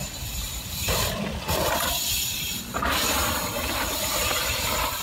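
Bicycle freewheel hub ticking as the rider coasts on a dirt track, getting louder about two and a half seconds in.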